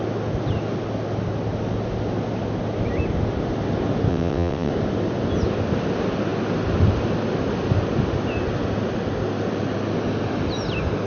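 Steady outdoor rush of wind and distant surf, with a few faint, short high chirps scattered through.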